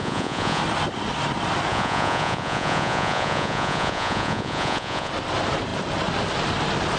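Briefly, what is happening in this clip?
Steady road traffic noise with wind on the microphone.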